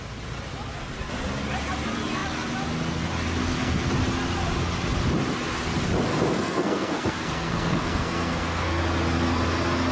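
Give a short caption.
Fast water rushing through a canal sluice gate, loud and churning, with a boat engine's steady hum running under it for most of the time.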